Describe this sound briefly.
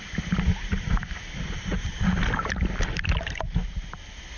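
Water sloshing and splashing irregularly against a camera held at the surface by a swimmer in a waterfall pool, over a steady low rumble of falling water.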